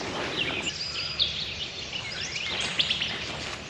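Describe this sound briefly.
Wild songbirds chirping and calling, many short high sweeping notes.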